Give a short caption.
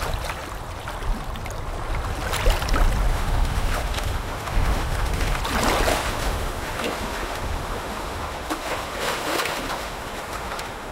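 Aquarium water trickling and gurgling, with small irregular splashes and a low rumble that comes and goes.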